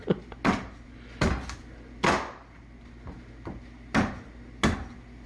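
Gurkha knife (kukri) chopping into a young coconut's husk: about seven hard whacks at uneven intervals, with a couple of lighter taps between them.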